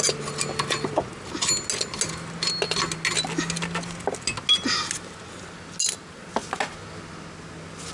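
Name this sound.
tool clinking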